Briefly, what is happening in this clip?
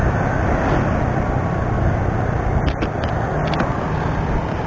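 Steady wind rush on an action camera's microphone during a motorcycle ride, with the motorcycle's engine and the surrounding road traffic mixed in underneath.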